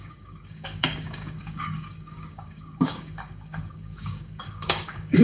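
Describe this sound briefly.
Metal spoon stirring thick, simmering dal in a stainless steel pot: scattered soft clinks and wet plops, over a low steady hum.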